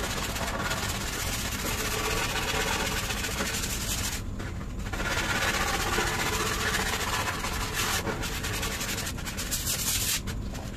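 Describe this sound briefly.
Hand sanding of a finger-jointed rubberwood panel: sandpaper rubbed back and forth in quick, scratchy strokes.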